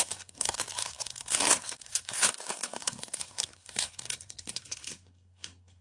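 A hockey card pack's wrapper being torn open and crinkled by hand, a dense crackle that stops about five seconds in. A few faint ticks follow near the end.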